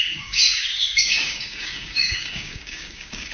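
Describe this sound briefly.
Cockatiels calling from their cages: many short, high chirps and squawks, some sliding in pitch, one after another. Under them, the soft rustle of wood shavings being spread by hand in a wooden nest box.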